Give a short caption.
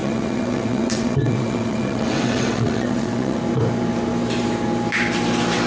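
Glass whisky decanter being handled and set down on a cloth-covered table: a few soft, dull thumps.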